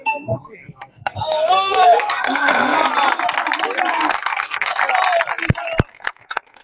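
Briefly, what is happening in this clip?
Several people's voices overlapping.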